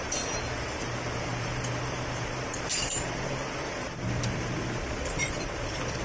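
A few light metallic clinks of small steel engine parts and hand tools being handled, the loudest a quick double clink about two and a half seconds in, over a faint low steady hum.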